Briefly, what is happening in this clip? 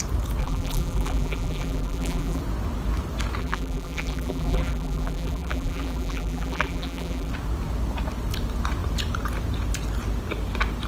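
A person chewing, with faint scattered crunches and mouth clicks as she works through a piece of food eaten with its tough peel still on.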